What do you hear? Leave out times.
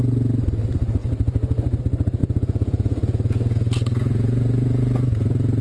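ATV engine running steadily at low speed while towing another ATV over a gravel trail.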